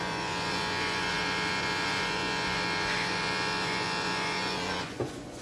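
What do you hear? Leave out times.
Electric hair clippers running with a steady buzzing hum, cutting hair.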